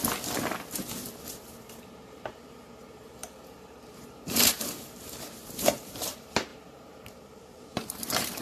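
Popcorn rustling and crunching as a metal spoon stirs it in a container, coating it with a buttery sugar mixture. It comes in uneven bursts with a quieter stretch between, and a few light ticks of the spoon.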